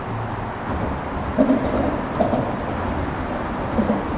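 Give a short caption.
Steady low rumble of road traffic.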